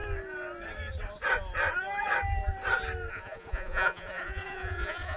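A team of harnessed sled dogs (huskies) barking, yipping and howling together, sharp barks over long gliding howls and whines: the clamour of a hooked-up team waiting to run.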